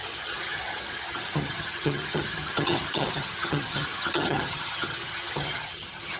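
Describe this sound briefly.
Sliced mushrooms sautéing in a stainless steel pan: a soft steady sizzle as the water they have released cooks off, with a wooden spoon stirring and scraping through them and now and then knocking against the pan.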